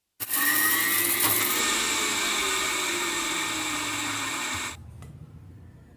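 Electric kitchen mixer grinder running at full speed, its motor whine sinking slightly in pitch as it works. It is switched off about four and a half seconds in, leaving a fainter low hum.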